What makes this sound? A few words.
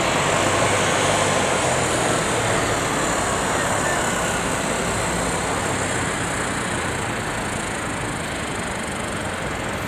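traffic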